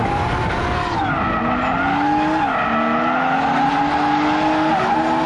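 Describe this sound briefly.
Drift cars' engines revving hard, the pitch climbing and dropping again and again as they are held at high revs, over tyres screeching as the cars slide sideways in tandem. The sound breaks off abruptly a few times.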